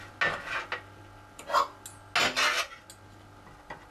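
Two metal forks clinking and scraping against a plate while shredded duck meat is pulled apart and spread onto small pancakes. There are a few separate clatters, the loudest about two and a half seconds in.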